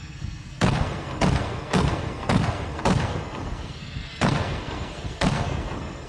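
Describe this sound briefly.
Handgun shots: seven sharp shots at an irregular pace, each ringing out briefly in a large hall.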